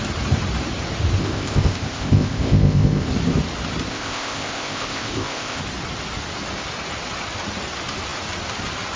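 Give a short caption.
Steady rain falling.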